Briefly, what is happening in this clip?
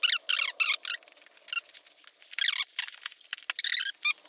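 Rapid, high-pitched squeaking and chirping, with no low sound under it: fast-forwarded sound of hands refitting the seat and plastic bodywork on a Yamaha XT250.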